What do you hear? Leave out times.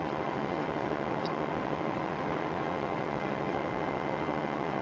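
Steady distant rumble with a faint, steady high whine running through it, with no rise or fall; no train passes close by.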